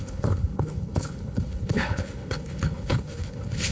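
A short-handled digging hammer chopping into frozen ground, about a dozen sharp strikes in a steady rhythm of two to three a second that stop about three seconds in, followed by a brief rustle. The soil is frozen hard and is being chipped out to dig a trap bed.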